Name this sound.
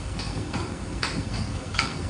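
printing press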